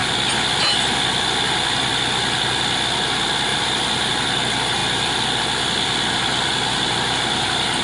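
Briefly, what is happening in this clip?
Truck-mounted borewell drilling rig running steadily, its engine and compressor droning with a strong high hiss.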